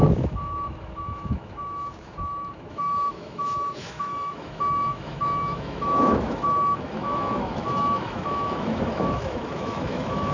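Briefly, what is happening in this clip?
Flatbed delivery truck backing up slowly with its reversing alarm beeping steadily and its engine running.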